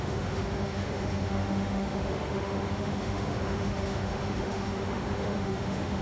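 A steady low machine hum, with an unbroken drone, over the constant background din of a busy market.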